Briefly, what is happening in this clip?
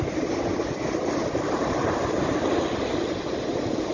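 Mediterranean surf breaking on a sandy beach.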